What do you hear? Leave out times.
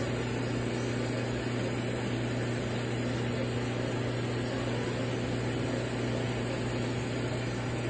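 Steady low electrical hum over an even hiss, unchanging throughout, as from running machinery such as pumps.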